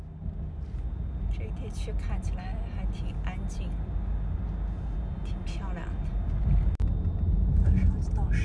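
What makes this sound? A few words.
car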